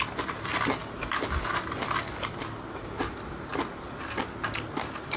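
Crunching and chewing of crispy dried anchovies (dilis): a quiet, irregular run of many small crackles and clicks.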